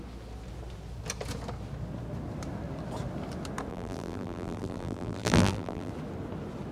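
A door clicking and clunking as it is passed through, with a few sharp knocks, then a brief loud rush of noise about five and a half seconds in, over a steady low rumble.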